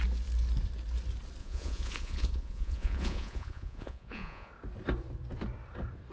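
A bicycle ridden over a rough track, its frame and parts clicking and rattling, under a heavy rumble of wind on the microphone that eases off about three and a half seconds in.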